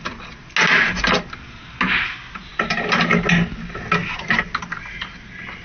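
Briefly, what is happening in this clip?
Irregular clicks, taps and rustles of small plastic and metal parts being handled.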